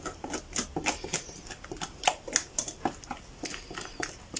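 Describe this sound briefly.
Wire whisk scraping and tapping against a glass mixing bowl as chocolate batter is scraped out of it.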